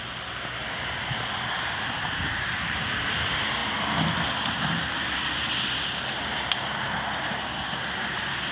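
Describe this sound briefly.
John Deere 130G excavator working a pile of demolition debris: its diesel engine runs steadily under continuous crunching and crackling of broken wood and rubble.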